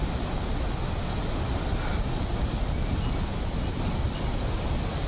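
Floodwater rushing through a dam's open spillway gates: a loud, steady rush of falling water with no pauses.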